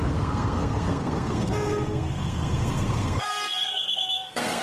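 A CC 201 diesel-electric locomotive rumbling past, with a short horn note about two seconds in. A little over three seconds in, the rumble cuts off and a train horn sounds a steady chord for about a second over a fast, high ringing.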